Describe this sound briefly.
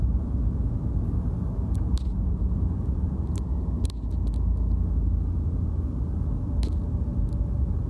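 Steady low rumble of road and engine noise inside a moving car's cabin.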